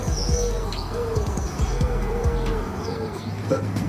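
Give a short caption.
Birds calling: a run of short, low, repeated notes through most of the stretch, with scattered high chirps over them.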